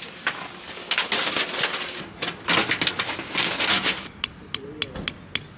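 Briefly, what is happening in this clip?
Camping gear being handled: irregular rustling, knocks and clatter.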